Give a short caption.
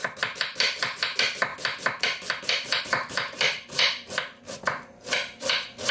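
Chef's knife thinly slicing half a red cabbage on a wooden cutting board.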